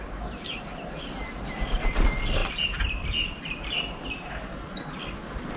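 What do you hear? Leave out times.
Doves' wings flapping and clattering as they land on and take off from a bird table.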